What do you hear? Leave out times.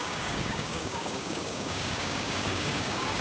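Steady rain hiss on a city street with traffic, broken now and then by short high beeps.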